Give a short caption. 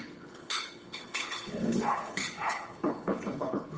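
Metal spoon and fork clinking and scraping on ceramic plates during a meal.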